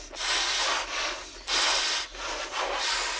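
Children blowing up rubber balloons by mouth: repeated rushing breaths blown into the balloons, about one a second.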